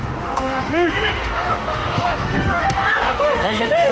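Several footballers shouting and calling to one another during play, their voices overlapping, with a few short knocks among them.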